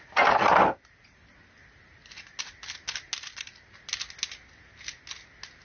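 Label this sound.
plastic packaging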